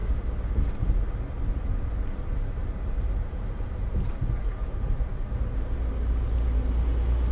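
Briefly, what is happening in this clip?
Volvo VNL860 semi-truck cruising at highway speed, heard from inside the cab: a steady low rumble of engine and road.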